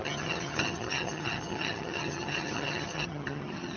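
Wire whisk beating custard mix into boiling milk in an aluminium pan, its wires scraping and clinking against the pan in quick regular strokes. The sound breaks off abruptly a little over three seconds in.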